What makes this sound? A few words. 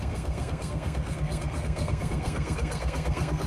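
engine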